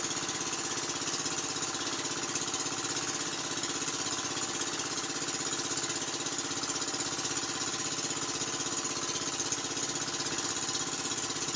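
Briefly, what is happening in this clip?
A small engine running steadily at a constant speed, with no change in pitch or level.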